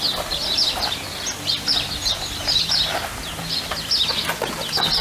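Small birds chirping steadily in quick short calls. Near the end come a few crunching footsteps on gravel.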